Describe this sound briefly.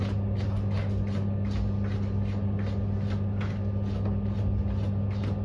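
Pet drying box fan running with a steady low hum while it dries two bathed cats inside.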